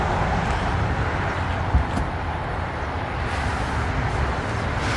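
Steady rumble of road traffic, with one short knock about two seconds in.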